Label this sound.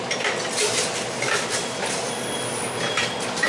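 coffee machine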